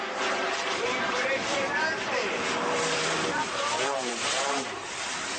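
A stunt plane's engine, its pitch swinging up and down as the plane spirals out of control, with voices over it.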